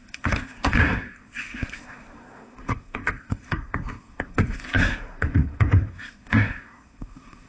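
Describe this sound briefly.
A soldering iron's tip tapping and scraping on a plastic generator cover as metal screen is melted into it: irregular clicks and knocks in quick clusters, with a few louder thunks.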